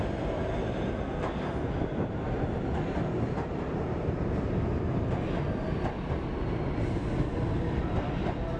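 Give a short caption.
R46 subway train entering an underground station and running along the platform: a steady loud rumble.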